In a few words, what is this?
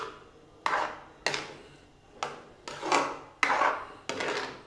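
spoon stirring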